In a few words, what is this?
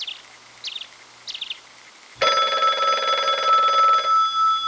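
telephone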